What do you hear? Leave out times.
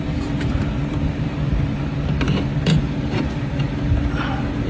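Steady hum of an electric fan running, with scattered small clicks and fabric rustles as headliner fabric is worked off its retaining teeth with a screwdriver.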